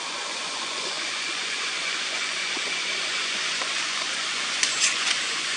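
Steady outdoor background hiss, with a few faint sharp clicks about five seconds in.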